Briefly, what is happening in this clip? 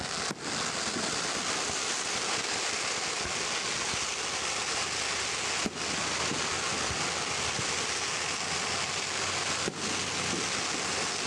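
Aerial fireworks display.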